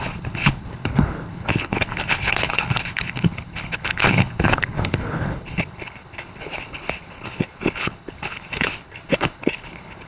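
Pokémon TCG booster pack's shiny plastic wrapper crinkling and tearing open, with a run of sharp crackles and a loud snap about four seconds in. Then fainter rustling and clicks as the stack of cards is slid out and handled.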